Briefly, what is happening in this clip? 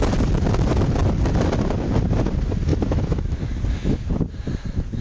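Strong wind in a mountain snowstorm buffeting the camera's microphone.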